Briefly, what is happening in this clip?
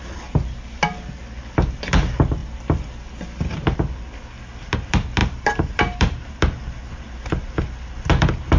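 Wooden spatula knocking and scraping against a pan of stir-frying vegetables: irregular sharp knocks, some with a short metallic ring, coming in quick clusters, over a faint sizzle.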